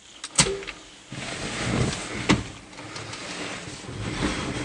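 Small handling noises inside a pickup truck cab before the engine is cranked: a sharp click about half a second in, a knock about two and a half seconds in, and soft shuffling in between.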